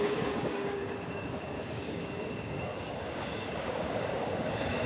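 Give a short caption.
Double-stack intermodal freight train's container well cars rolling past: a steady rumble of steel wheels on rail with rhythmic clacking.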